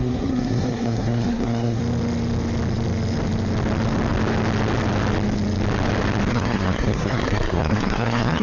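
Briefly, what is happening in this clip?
Small RC aircraft's motor and propeller droning steadily in flight, its pitch dipping and rising a few times, over a constant rush of wind noise.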